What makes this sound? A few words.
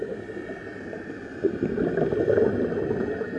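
air bubbles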